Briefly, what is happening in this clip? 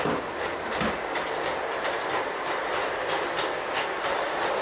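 LGB G-scale electric model train with passenger coaches running around a track on a hard floor: a steady rolling hum of motor and wheels.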